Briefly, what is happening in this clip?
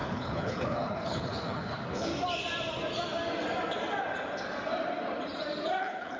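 Live sound of an indoor basketball game: the ball bouncing on the hardwood court amid players' and spectators' shouting, echoing in a large gym hall.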